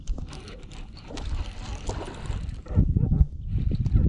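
A baitcasting rod and reel being cast and then held to reel in, with line and handling noise, and low rumbling wind buffeting from about three seconds in.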